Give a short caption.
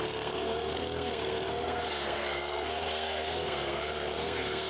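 Backpack brush cutter's small engine running at speed while it cuts tall grass, its pitch rising and falling over and over.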